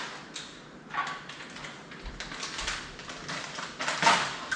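Kitchen handling noises: a run of irregular knocks and crinkles as food packaging and containers are handled and set down on a countertop, the loudest about four seconds in.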